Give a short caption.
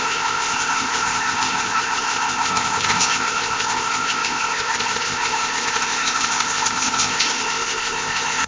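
Small DC motor of a 'Small Duck' climbing-staircase toy running off a bench power supply, with a steady whine and the clatter of its plastic moving-stair mechanism.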